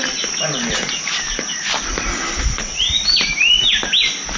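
A bird calling a quick series of swooping whistled notes, bunched together in the last second and a half, over a steady high-pitched insect buzz, with light footsteps.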